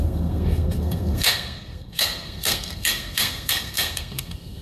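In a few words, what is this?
hammer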